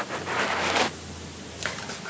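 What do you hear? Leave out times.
Dog chewing and tearing at a raw vegetable.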